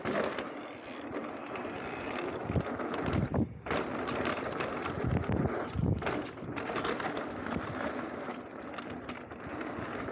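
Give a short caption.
Mountain bike descending a dirt trail at speed: tyres rolling over dirt and stones.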